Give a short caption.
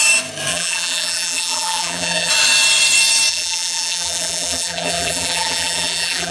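Bandsaw running with a steady hum while its blade cuts a thin plywood disc, the workpiece turned on a circle-cutting jig's pivot.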